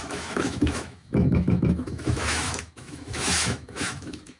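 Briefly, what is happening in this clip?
Small plastic fan humidifier and its packaging being handled: irregular clicks, knocks and rustles, with brief pauses.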